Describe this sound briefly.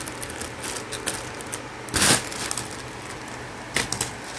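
Clear plastic packaging crinkling and rustling as it is handled and cut open with scissors. The rustling is irregular.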